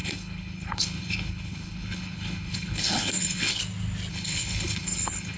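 A macaque biting and chewing a corn cob: a few short crunches and clicks, the sharpest about a third of half a second in, with a small cluster around the middle.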